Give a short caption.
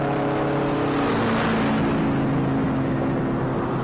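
Hillclimb competition cars at full throttle.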